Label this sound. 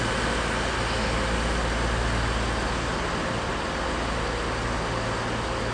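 diesel train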